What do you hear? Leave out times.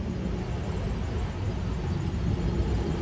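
Traxxas TRX-4 RC crawler driving slowly over dirt, its electric motor and gear drive whining, growing slightly louder as it comes closer.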